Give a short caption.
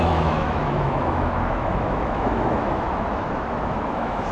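Road traffic on a multi-lane street.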